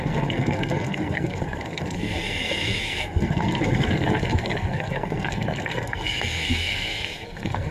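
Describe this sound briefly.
Scuba diver breathing through a regulator underwater.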